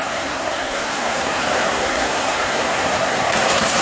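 Creek water running steadily over rapids. Near the end, splashing as a hooked trout thrashes at the surface.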